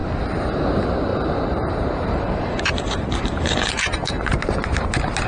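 Beach sand scoop digging and being shaken to sift the sand, starting about two and a half seconds in: scraping, then quick rattling clicks at about five or six a second.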